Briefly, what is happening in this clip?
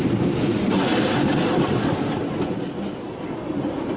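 Roller coaster train running along its track, with a continuous noise of wheels on rail.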